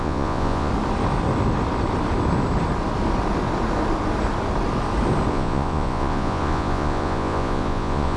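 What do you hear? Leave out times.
Yamaha Fazer 250's single-cylinder engine running steadily at highway cruising speed, under a loud, steady rush of wind on the rider's microphone.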